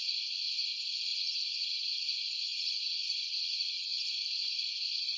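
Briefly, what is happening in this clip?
Steady, high-pitched insect chorus with an even, fine trill.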